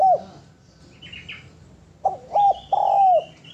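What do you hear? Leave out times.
Spotted dove (derkuku) cooing.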